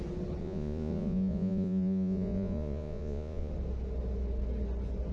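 Engine and drivetrain of a MAZ-105 city bus, heard from inside the passenger cabin while the bus drives. Its humming tones step up in pitch about half a second in, and a deeper drone takes over from about halfway.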